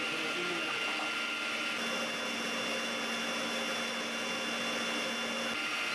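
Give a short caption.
Electric stand mixer running, its whisk beating eggs and sugar for a sponge-cake batter.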